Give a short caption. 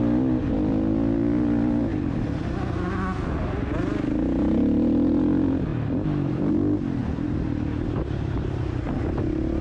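Husqvarna FC 450's single-cylinder four-stroke engine ridden hard, the revs climbing and dropping again and again with throttle and gear changes.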